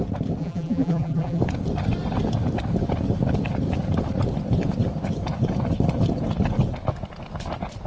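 Livestock moving about: many small, irregular clatters of hooves over a steady low rumble.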